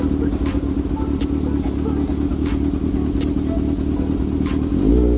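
Yamaha XJR400's air-cooled inline-four motorcycle engine running on its newly replaced carburettors: a steady idle, then a short blip of the throttle near the end.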